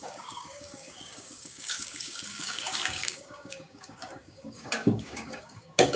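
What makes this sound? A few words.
pouring water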